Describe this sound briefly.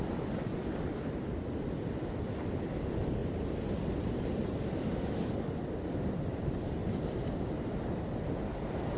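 Ocean surf washing steadily: an even, low rush of noise with only slight swells and no single wave standing out.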